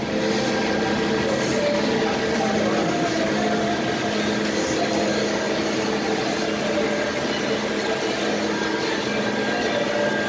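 Powered-up Gildemeister CTX 400 E CNC lathe running idle: a steady machine hum made of several held tones over a constant whir.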